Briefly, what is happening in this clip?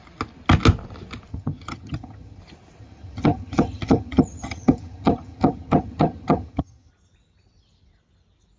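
Kitchen knife chopping on a wooden cutting board: a few scattered strikes.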